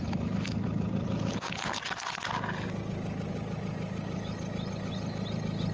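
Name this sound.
plastic toy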